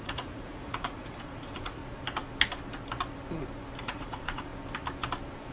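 Typing on a computer keyboard: a run of quiet, irregular key clicks, with a faint steady low hum underneath.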